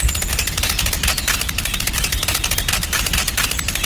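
Tractor engine running: a rapid, even clatter of about fifteen beats a second over a low rumble, which starts suddenly and keeps a steady pace.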